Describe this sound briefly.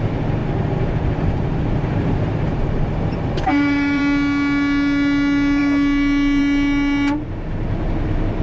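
Steady engine and road noise inside a truck cab at highway speed.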